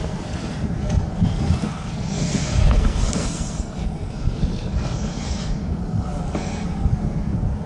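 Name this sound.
wind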